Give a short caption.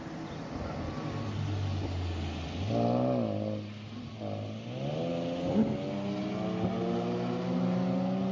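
Track cars' engines working through a corner, their pitch rising and falling as they brake and accelerate.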